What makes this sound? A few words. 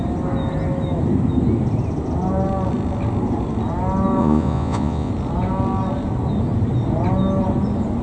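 cow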